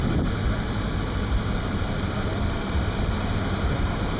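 Steady engine and tyre noise heard from inside a vehicle's cabin while it drives slowly over a snow-packed road.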